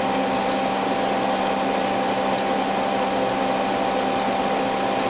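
Steady whir of bench test-equipment cooling fans, with a constant whine on top.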